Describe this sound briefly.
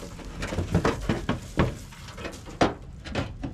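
Damaged zinc valley flashing being pried and pulled out of a tile roof by hand: irregular metallic clanks, crinkles and knocks.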